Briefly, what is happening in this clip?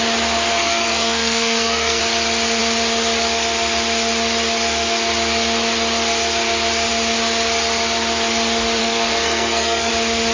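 Pressure washer running: the loud, steady hiss of the high-pressure water jet spraying onto concrete paving, over a steady machine hum from the washer's motor and pump.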